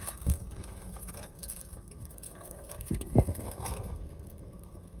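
Handling noise in a car: light rustling and scattered small knocks as a paper receipt and other items are handled, with one louder knock about three and a half seconds in.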